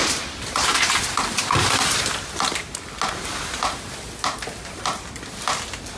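Footsteps on a rubble-strewn floor: irregular light crunches, clicks and scuffs, several a second, in a small echoing room.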